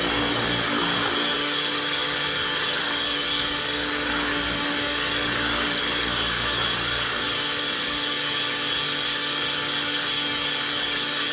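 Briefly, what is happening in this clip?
Radio-controlled helicopter's motor and rotor heard from its onboard camera: a steady machine whine made of several fixed tones. It grows louder and rougher.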